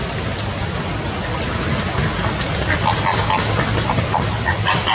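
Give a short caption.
Flamingos splashing as they bathe in shallow water.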